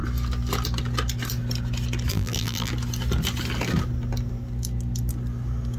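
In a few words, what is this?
glass vials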